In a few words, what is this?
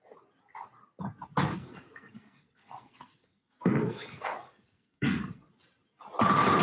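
bowling pins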